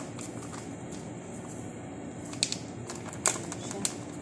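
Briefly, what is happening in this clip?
Irregular crinkles and sharp clicks of a plastic packet of breading mix being handled and shaken, powder pouring onto a plate, over a steady low background noise.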